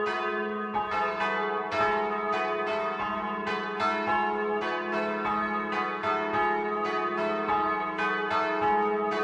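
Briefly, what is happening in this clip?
Simulated peal of four swinging church bells tuned C♯–E–F♯–A♭ (three bronze bells cast in 1929 plus an added smallest bell), rung in the cross rising pattern.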